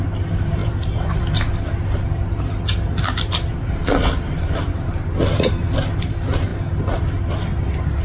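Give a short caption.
Close-up eating sounds: chewing, with scattered sharp crunches and clicks as fingers pick at fried fish and rice. A steady low hum runs underneath.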